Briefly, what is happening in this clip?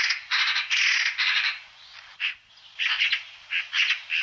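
Magpies chattering.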